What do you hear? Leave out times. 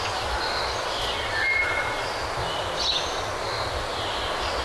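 Outdoor ambience with small birds chirping.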